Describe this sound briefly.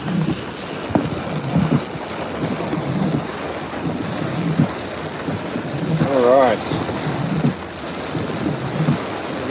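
Tropical-storm wind gusting hard against the microphone, with rain.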